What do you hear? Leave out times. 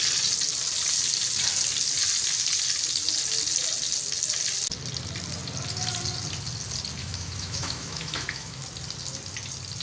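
Gram-flour-battered green chili pakoras deep-frying in hot oil: a steady sizzle and bubbling.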